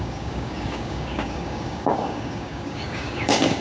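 Two sharp knocks of a cricket ball being played off the bat in back-foot defence, about a second and a half apart, the second the louder.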